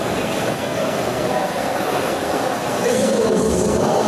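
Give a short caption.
Steady murmur of indistinct voices from a crowd of spectators in a large hall.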